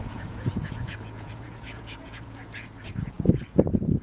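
Ducks quacking and calling at a pond while being fed, in quick short calls, with a louder cluster of low calls or bursts near the end. A steady low hum runs underneath and stops about two and a half seconds in.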